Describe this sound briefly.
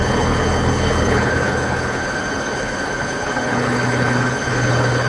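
Mazak Quick Turn 10N CNC lathe running a live-tool milling cycle: a steady high-pitched whine with overtones from the spinning live tool.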